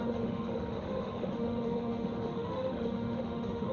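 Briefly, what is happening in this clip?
Doha Metro Gold Line train running steadily through a tunnel, heard from inside the front car: an even rumble of the running train with a constant hum under it.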